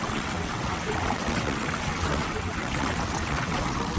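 Small motorboat under way on open water: a steady drone with wind and water rushing past, the wind buffeting the microphone.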